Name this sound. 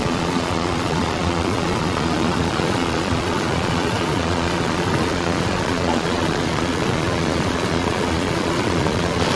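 river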